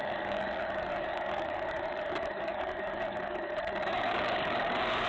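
Cagiva Elefant 600 motorcycle engine running on the move, with heavy wind rush on the microphone. The engine note falls a little at first and eases off briefly around the middle as the bike slows into a turn, then holds steady.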